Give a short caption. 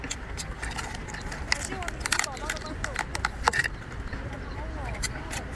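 Cooked lobster and crayfish shells being cracked and peeled apart by hand, with chewing, as a string of small crackles and clicks over a steady low rumble.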